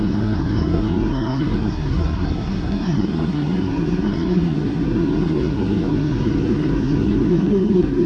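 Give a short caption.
Motorcycle engine running under way at road speed, its pitch shifting several times as speed and throttle change, over steady wind and road noise.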